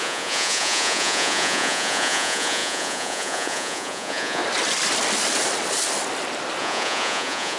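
Small Black Sea waves washing up on the shore in a steady rush, with two short louder rushes about five and six seconds in.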